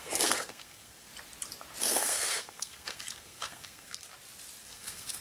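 A person slurping soft tofu stew (sundubu-jjigae) from a spoon: two loud slurps, about half a second and about one and a half seconds in. They are followed by quiet chewing and light clicks of spoon and chopsticks.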